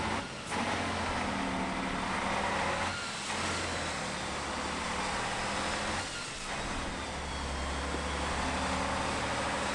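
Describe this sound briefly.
Diesel engine of a Tatra 8x8 trial truck working under load as it crawls through deep mud.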